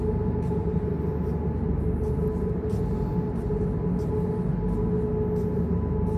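A machine running steadily: a low rumble with a constant mid-pitched hum over it, and scattered faint ticks.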